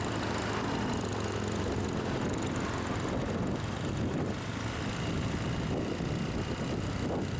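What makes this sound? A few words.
vehicle horn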